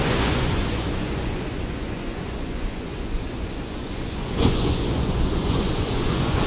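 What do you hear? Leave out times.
Ocean surf washing onto a beach.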